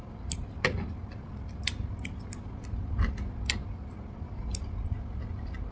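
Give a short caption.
A person chewing a mouthful of soft strawberry Swiss roll and whipped cream: irregular wet mouth clicks and smacks.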